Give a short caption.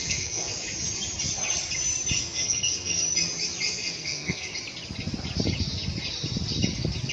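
Steady, high-pitched chirring of insects in the surrounding trees, with a few brief low rumbles.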